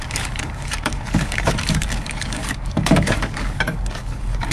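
Clear plastic moisture sheet being peeled off a car's inner door panel, crinkling and crackling with irregular sharp clicks as it tears away from the black sealant glue.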